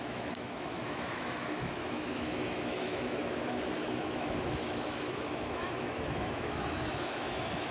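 Distant twin-engine jet airliner on final approach, a steady engine rumble mixed with outdoor noise, with one sharp click a little under half a second in.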